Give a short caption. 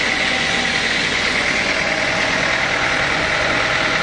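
Band sawmill running steadily with a constant high whine from the blade and machinery.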